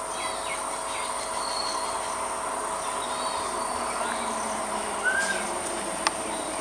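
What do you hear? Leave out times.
Steady high-pitched buzzing of insects.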